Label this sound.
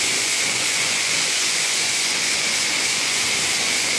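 pressure washer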